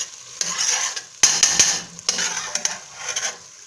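Metal spoon stirring and scraping onions, peppers and tomato paste sautéing in a stainless steel pot, in about five strokes, with a few sharp clinks of the spoon against the pot about one and a half seconds in. The sound cuts off suddenly near the end.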